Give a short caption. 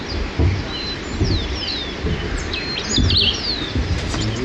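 Birds chirping: a steady run of short, high notes, each sliding downward.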